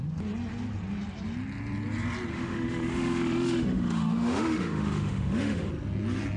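Off-road racing buggy engine revving hard as it accelerates along a dirt course, its pitch climbing and dropping with each throttle change, loudest as a vehicle passes close about four seconds in.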